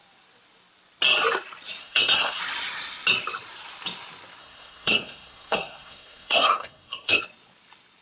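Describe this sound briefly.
Spatula scraping and clanking in a wok as duck pieces with mushrooms and radish are stir-fried, with sizzling between strokes.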